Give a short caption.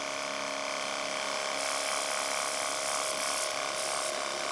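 Cordless battery-powered pressure washer running steadily, its small pump motor giving a constant mechanical hum while the foam-cannon attachment sprays soapy water with a hiss.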